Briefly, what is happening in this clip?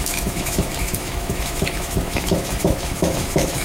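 A thin stirring stick tapping and scraping inside the crater of a model volcano while dry powders are stirred together.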